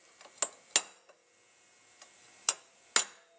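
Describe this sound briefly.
Hammer striking a steel punch to stake the fuel pump's body casting, dimpling it in spots to lock the oil seal retainer in place.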